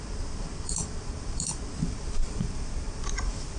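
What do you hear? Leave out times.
Computer mouse clicking, about six short, sharp clicks spaced irregularly.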